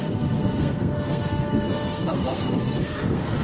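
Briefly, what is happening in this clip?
Radio-controlled helicopter flying aerobatics: a steady whine from its motor and rotor that wavers up and down in pitch as it manoeuvres.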